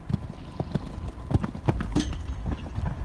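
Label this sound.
horse hooves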